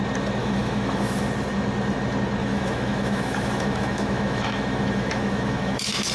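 Screwdriver working the Phillips screw at the back of an electric stand fan's plastic motor housing: faint scrapes and ticks over a steady low hum, then a short burst of sharp clicks and rattles near the end.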